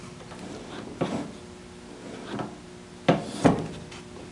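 Wooden workpiece bumped and shifted on a drill press table while it is lined up against the fence: a few short wooden knocks, one about a second in and two close together a little past three seconds, with quiet handling sounds between them.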